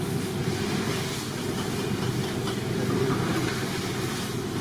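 Large idli steamer on its gas burner hissing steadily.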